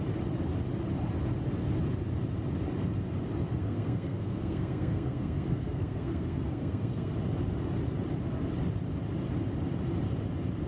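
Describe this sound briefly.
Boeing 747 cabin noise on approach with flaps extended: a steady roar of engines and airflow, with a faint high whine above it.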